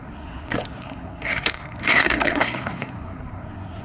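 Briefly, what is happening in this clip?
Small toy train being pushed along its toy track in several short scraping runs, with a few sharp clicks in between.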